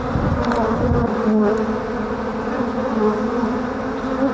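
Many honey bees buzzing around an opened hive, a steady, slightly wavering hum. A couple of light knocks about a second in.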